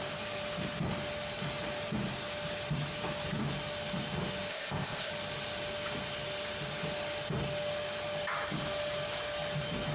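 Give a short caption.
Duct-cleaning equipment running inside a sheet-metal air duct: a loud, steady rush of air with a faint steady whine, and irregular knocks and taps as the hose strikes the duct walls.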